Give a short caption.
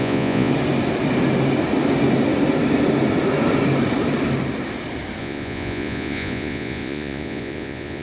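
Empty open-top freight wagons rolling past on the rails, with wheel squeal.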